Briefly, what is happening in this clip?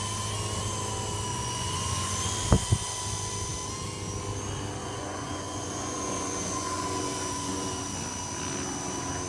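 Toy RC helicopter's electric motor whining and rotor whirring as it hovers and manoeuvres low, swelling and fading in loudness with the throttle.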